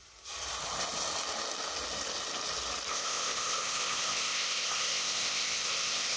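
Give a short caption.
Blended tomato and chile sauce poured into a pot of hot oil with softened onion.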